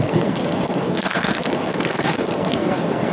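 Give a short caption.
Clear plastic bag around a toast-shaped squishy toy crinkling as it is handled, in several bursts.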